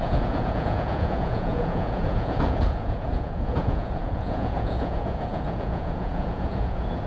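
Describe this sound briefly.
MBTA Red Line subway car running at speed, heard from inside the car: a steady rumble of wheels on rail.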